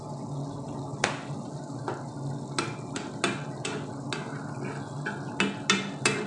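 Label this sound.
spoon and pan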